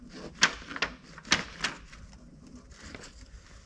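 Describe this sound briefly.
Irregular light clicks and rubbing from hands working at the bed and nozzle of an Elegoo Neptune 3 Max 3D printer during manual bed levelling, with paper slid under the nozzle to feel the gap.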